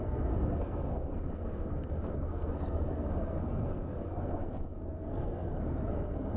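Loud, steady low rumble of a motorcycle on the move, engine and wind noise on the microphone mixed together.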